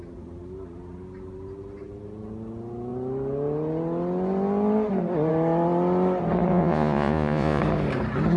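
Honda CB550's air-cooled inline four through a Moto GP Werks exhaust, revving up through the gears: the pitch climbs steadily, drops sharply twice as it shifts, and dips once more near the end. It is loudest in the last few seconds, with sharp crackles from the exhaust.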